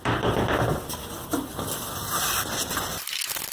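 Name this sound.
lug wrench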